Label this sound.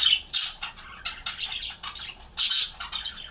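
budgerigar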